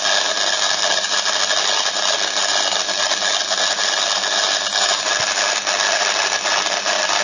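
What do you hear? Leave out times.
High-voltage argon plasma discharge in a homemade magnetic ion drive, driven by a microwave oven transformer at 4400 volts through a 10 kV DC rectifier: a steady buzzing crackle full of fine rapid clicks, the 'ratchet' sound of the capacitive discharge spinning between the copper tubes.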